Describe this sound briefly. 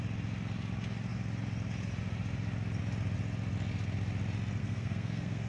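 Cub Cadet PRO Z 154S zero-turn mower's engine running steadily with an even low hum as the mower drives across the lawn, slowly growing louder.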